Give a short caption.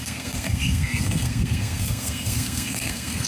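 A young water buffalo grazing close by, cropping and chewing dry grass.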